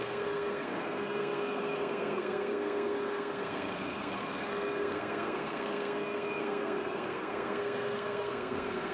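Workhorse upright vacuum running steadily while being pushed over low-level loop commercial carpet, its motor giving a constant whine over the rush of air.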